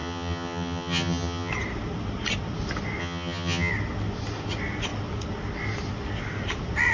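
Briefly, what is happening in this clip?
Hoof paring knife cutting into a horse's hoof sole and frog: irregular sharp clicks and scrapes of the blade on horn, at a steady working pace.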